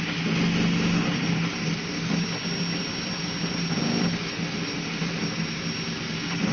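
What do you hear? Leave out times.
High-speed crossed-gantry 3D printer printing: a steady rush of the cooling fans over a low hum from the stepper motors that swells and shifts in pitch as the print head changes direction.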